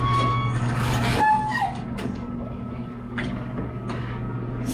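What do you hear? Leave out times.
Electric sliding-gate motor running with a steady low hum as the gate rolls along its track.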